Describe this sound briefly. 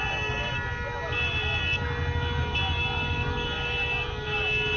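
Vehicle horns honking over a shouting crowd.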